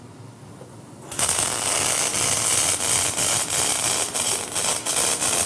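MIG welding arc on a steel tube frame: a loud, steady, dense crackle that starts abruptly about a second in, with brief dips as the arc flickers.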